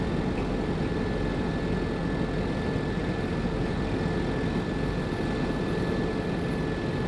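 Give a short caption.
Inside a 1994 TMC RTS transit bus: its Detroit Diesel Series 50 engine and Allison VR-731 transmission run steadily with a whine.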